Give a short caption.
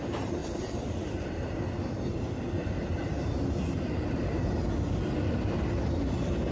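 Freight train rolling past on the rails.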